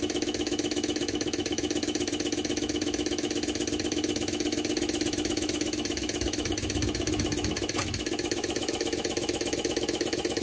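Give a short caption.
Small Moriya-type Stirling hot-air engine running steadily on its spirit burner, its crank, flywheels and linkages making a fast, even mechanical beat.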